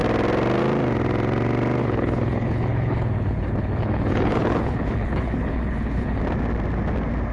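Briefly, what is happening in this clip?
Honda Africa Twin CRF1000's parallel-twin engine idling steadily.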